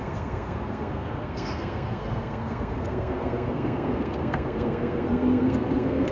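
Steady low outdoor rumble with a steady hum that grows louder over the second half. Over it, a few faint light clicks as a new brake pad is set into the caliper bracket.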